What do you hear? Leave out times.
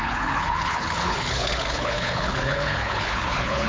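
A car's engine revving up and down over and over while its tyres squeal and skid on the asphalt as it does doughnuts, with crowd voices underneath.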